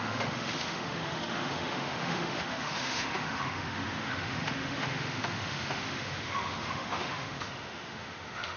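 Shredded green papaya and carrot being swirled and lifted by hand in a tub of water, the water sloshing and dripping, over a steady hum of street traffic.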